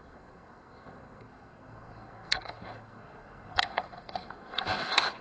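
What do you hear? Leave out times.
Handling noises of a large RC monster truck being moved about on a plastic table.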